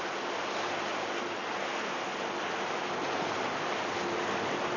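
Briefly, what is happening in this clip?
Steady hiss of wind and choppy river water lapping, with no distinct events.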